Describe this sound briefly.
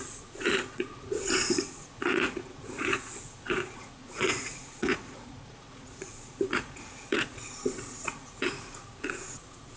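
Close-up chewing and crunching of hard microwaved cornstarch chunks.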